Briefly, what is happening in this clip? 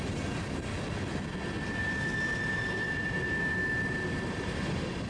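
Freight cars of a long manifest train rolling past, a steady rumble of wheels on rail.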